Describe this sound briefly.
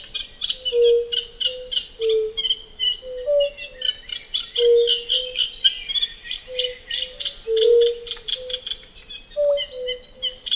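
Wild animal chorus.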